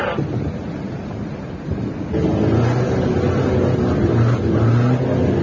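Double-cab pickup's engine running under load, heard from inside the cab; about two seconds in it grows louder into a steady hum that dips briefly a few times as the throttle works.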